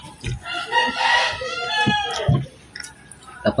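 Rooster crowing once, one long call of nearly two seconds starting about a second in. A man starts speaking near the end.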